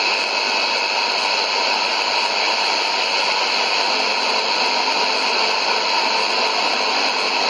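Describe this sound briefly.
Steady shortwave static and hiss from a Sony ICF-2001D receiver tuned to 15560 kHz AM, with faint steady whistling tones in it and no programme audio heard above the noise.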